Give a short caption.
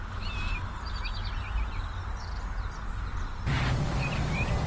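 Outdoor lakeside ambience.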